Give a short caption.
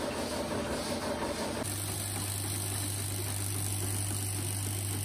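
Screw-making machine running with a fast, even clatter as screws drop from its chute into a metal tray.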